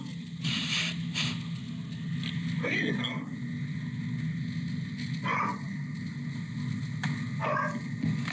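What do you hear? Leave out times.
Black Labrador retriever barking at a hole in the ground.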